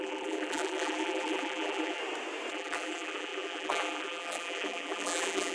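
Bubble wrap and plastic bag crinkling and crackling as they are cut and pulled open, with a few sharp crackles, loudest about five seconds in.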